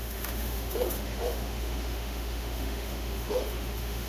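Young nursing puppies giving four short, faint whimpering squeaks while their mother tends them, over a steady low background hum.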